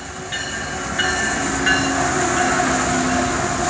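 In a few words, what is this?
freight train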